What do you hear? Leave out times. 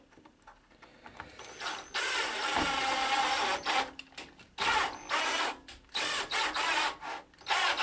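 Electric drill driving a screw into wood.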